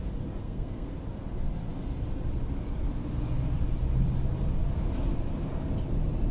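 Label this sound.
truck engine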